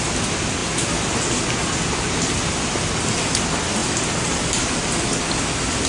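Heavy rain falling steadily, an even hiss with a few faint ticks of single drops.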